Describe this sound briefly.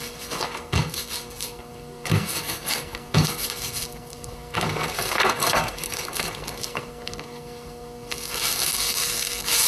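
Thin sheets of wood veneer being handled.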